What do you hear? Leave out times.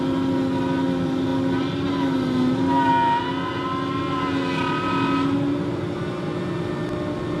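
Bosch 1617 router running in a router table with a 1/4-inch flush trim bit: a steady motor whine.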